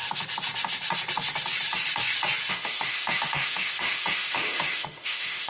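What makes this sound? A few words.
sponge scrubbing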